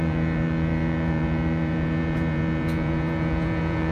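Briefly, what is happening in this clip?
Airliner cabin noise during the climb: the jet engines running steadily, heard from inside the cabin as a loud, even hum with several strong steady low tones.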